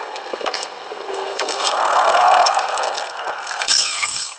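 Light clicks of steel square tubing being handled, then, about three and a half seconds in, a short metallic scrape with squealing high overtones as the tubing is slid into and clamped in the chop saw's vise. The saw's motor is not running.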